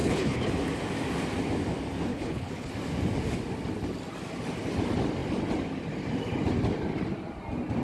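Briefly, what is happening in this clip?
An 8000-series electric train departing a station. Its motors whine upward in pitch as it accelerates, over building wheel-and-rail noise and the clatter of the cars running past.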